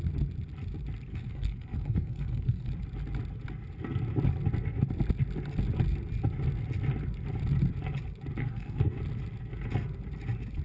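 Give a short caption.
Mountain bike rolling over a rough dirt and gravel road, picked up by a camera mounted on the bike: a steady low rumble of tyre noise and frame vibration.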